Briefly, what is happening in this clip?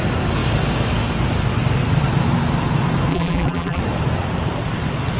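Steady low rumbling background noise with no distinct events, of the kind left by distant road traffic.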